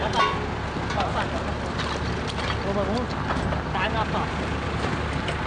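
Voices talking over a steady low rumble of vehicle engines and traffic, heard as a video's soundtrack played back in a hall.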